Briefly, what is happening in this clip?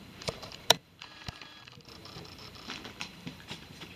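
Light, scattered clicks and rustles of a Doberman and a small puppy play-fighting on carpet, the Doberman mouthing the puppy.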